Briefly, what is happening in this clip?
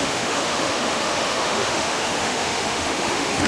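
Small waterfall splashing into a rock pool: a steady rush of falling water.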